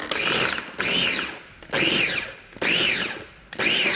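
Small electric food processor run in five short pulses, chopping red onion and green chile. With each pulse the motor whines up in pitch and winds back down.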